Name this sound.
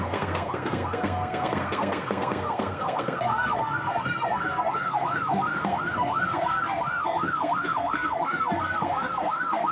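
ambulance siren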